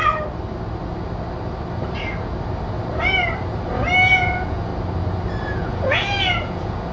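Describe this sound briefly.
Kitten meowing repeatedly: about eight short, high calls that each fall in pitch, over a steady low hum.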